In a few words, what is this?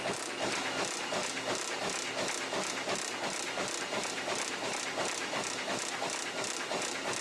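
treadmill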